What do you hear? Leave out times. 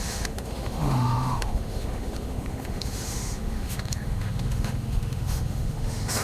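Eating sounds: chewing rice-paper rolls of papaya salad with shrimp and pork skin, with several short crisp crunches, over a steady low rumble.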